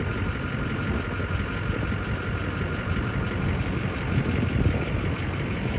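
An engine idling steadily, with a faint steady whine that fades out about halfway through.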